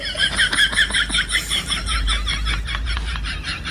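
Crickets chirping in a fast, even pulse of about seven chirps a second, over a faint low hum.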